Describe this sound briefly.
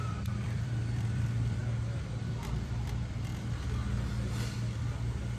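Steady low hum and rumble of a big warehouse store's interior, with a shopping cart rolling over the concrete floor and a few faint ticks.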